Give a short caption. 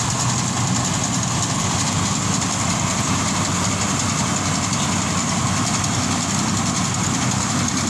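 Small tracked rice combine harvester running steadily while it cuts and threshes rice, its engine and machinery giving a constant, unbroken drone.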